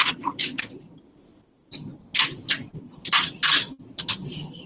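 A series of short, sharp clicks and taps in irregular clusters: four quick ones in the first second, a brief gap, then several more over the next few seconds.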